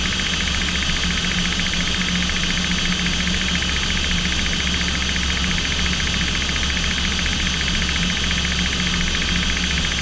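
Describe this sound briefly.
Engines of an aircraft in flight, heard from inside the cockpit: a loud, unchanging low drone with a steady high whine over it.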